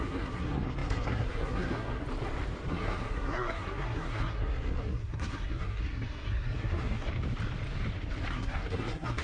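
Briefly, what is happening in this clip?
Wind rushing over the rider-mounted microphone, mixed with the tyre and rattle noise of an Evil Insurgent full-suspension mountain bike descending a dirt bike-park trail.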